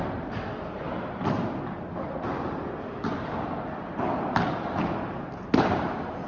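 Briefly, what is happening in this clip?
Padel rally: the ball is struck by rackets and bounces off the court and walls, about ten sharp hits at an irregular pace, each with a short echo.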